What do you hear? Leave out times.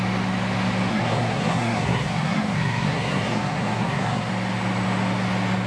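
Heavy diesel engines of tandem dump trucks and paving machinery running.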